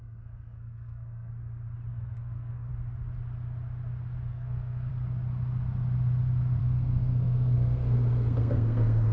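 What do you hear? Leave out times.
An engine passing by.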